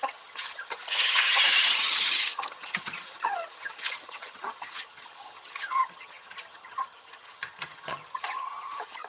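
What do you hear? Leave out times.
A flock of domestic hens clucking, with a few short falling calls and many sharp ticks as they peck at feed on the dirt floor.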